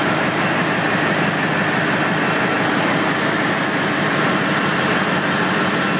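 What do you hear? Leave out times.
Large turbocharged MAN multi-cylinder diesel engine running steadily on test.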